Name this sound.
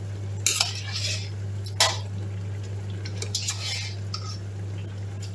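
spoon and pot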